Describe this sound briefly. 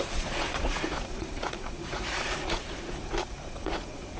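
Crisp pani puri shells crunching and being chewed with a full mouth, close to the microphone.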